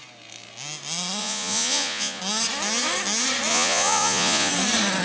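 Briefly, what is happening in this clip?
1/8-scale radio-controlled off-road buggies racing, their motors whining up and down in pitch over and over as they accelerate and brake around the track, several at once.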